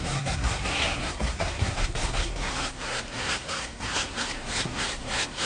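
A two-inch brush scrubbing wet oil paint on a canvas in quick crisscross strokes, about three a second: titanium white being blended into the dark sky.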